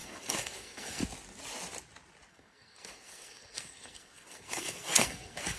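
Footsteps on a dirt trail covered in dry leaves, irregular steps with leaves rustling underfoot; a louder run of steps comes about five seconds in.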